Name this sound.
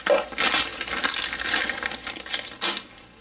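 plastic bag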